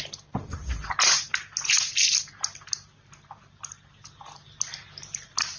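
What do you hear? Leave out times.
Macaque chewing and biting food: irregular crunching and wet smacking sounds in quick, uneven clusters.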